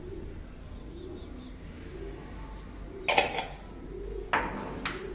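Homing pigeons cooing in low, repeated phrases, with a few sharp clicks about three and four and a half seconds in.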